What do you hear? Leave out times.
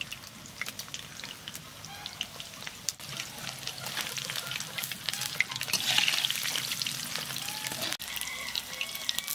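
Batter-coated chicken pakoda pieces deep-frying in hot oil in a metal kadai, a dense sizzling crackle.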